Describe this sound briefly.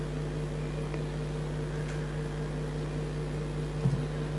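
Steady low electrical hum with faint room tone in a lecture hall, typical of a PA system or ventilation.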